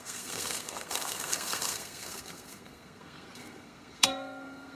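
A plastic bag crinkles and rustles for about two seconds. About four seconds in, a measuring cup strikes the rim of a stainless steel mixing bowl once, and the bowl rings on with a clear tone that fades.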